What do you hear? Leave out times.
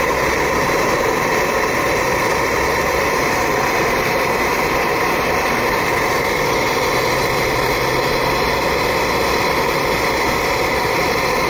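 Handheld gas torch burning with a steady rushing hiss while it heats a copper pipe joint on an air-conditioner compressor for brazing.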